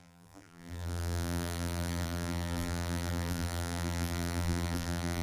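2008 Malibu VLX wake boat running steadily at surf speed: a steady engine drone under the rush of wind and churning wake water. It comes in suddenly about half a second in.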